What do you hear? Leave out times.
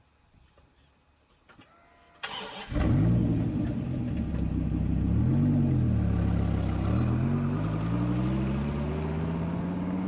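Dodge Viper V10 engine being started: a couple of clicks.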